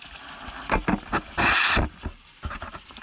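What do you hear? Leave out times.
A string of sharp knocks and clatters from fishing gear being handled on a small boat.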